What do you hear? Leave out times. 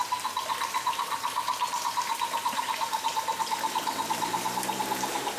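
Light splashing and dripping of water in a shallow pool where an orange-headed thrush is bathing.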